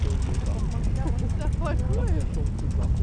berlin, tempelhof airport - sunday ambience
warm late october sunday, ambience at former tempelhof airport. people enjoy the huge empty space within the city area. bikes, surfer, kites, pedestrians.
recorded at high levels, to catch the various deep drones in the air at this place.
Berlin, Germany, 30 October 2011